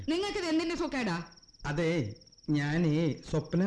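Voices in dialogue, with a steady, high-pitched cricket trill running unbroken underneath as night ambience.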